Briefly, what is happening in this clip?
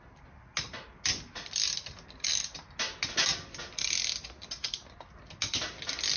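Hand ratchet clicking in several quick runs as it loosens the 10 mm head nuts on a 125cc Chinese ATV engine's cylinder head.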